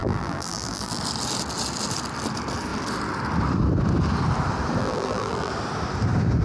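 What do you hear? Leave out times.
Roadside outdoor ambience: a steady wash of traffic noise from a nearby road, with scattered light clicks.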